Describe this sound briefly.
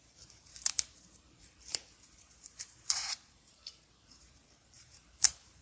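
Fresh mint leaves being plucked and torn off a sprig by hand.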